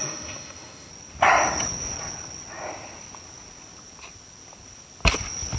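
Insects trilling steadily at a high pitch while a shovel works the ground. There is a short scrape about one and a half seconds in, and a sharp knock of the tool just after five seconds.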